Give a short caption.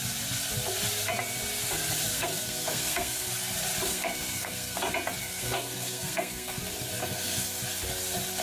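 Chopped garlic and onion sautéing in oil and margarine, sizzling steadily. A utensil clicks and scrapes against the pan at irregular moments as the mixture is stirred.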